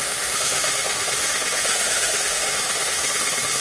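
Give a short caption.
Homemade brass Hero's steam engine (aeolipile) spinning on its steam jets.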